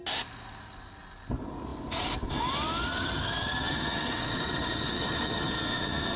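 Home-built tin can turbine jet engine running. After two short loud blasts, its whine rises quickly and settles into a steady high whine over a loud rushing roar.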